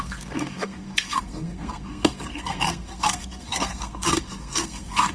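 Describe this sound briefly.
Hard ice cubes being bitten and crunched between the teeth: a dense, irregular run of sharp cracks and crunches over a steady low hum.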